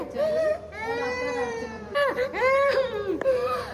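A small boy wailing, about four long drawn-out cries in a row with short breaths between them.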